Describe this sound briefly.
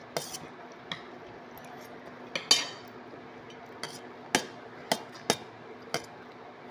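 Metal spoon clinking and tapping against a plate or bowl while eating, about ten short, irregular clinks over a faint steady hum.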